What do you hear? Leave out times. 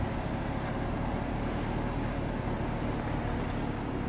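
Hummer H2's V8 engine running steadily under load as the truck crawls over a steep dirt trail.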